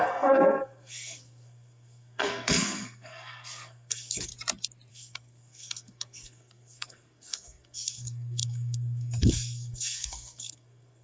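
Handling noise from a laptop computer being picked up and moved while it records: irregular clicks, knocks and bumps against its microphone, over a steady low hum, with a longer rubbing stretch and a thump near the end.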